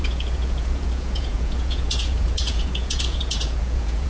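Computer keyboard typing: irregular key clicks in short runs as a few words are typed, over a low steady hum.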